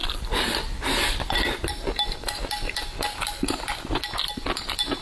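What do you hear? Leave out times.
Close-miked eating: slurping and chewing food shovelled from a ceramic bowl with chopsticks, with frequent sharp clicks of the chopsticks against the bowl.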